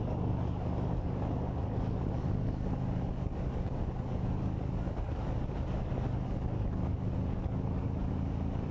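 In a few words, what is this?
motorcycle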